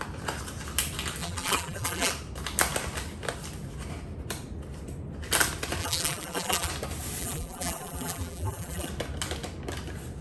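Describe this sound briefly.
Dry corn muffin mix being shaken out of cardboard boxes into a glass mixing bowl: rustling of the box and falling mix in spells, with many small taps and clicks.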